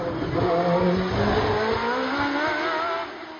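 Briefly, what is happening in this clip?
Single-seater hillclimb race car's engine running hard through the bends, its pitch falling and rising several times as it slows and accelerates.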